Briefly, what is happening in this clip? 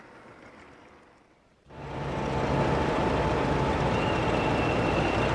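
Diesel train running.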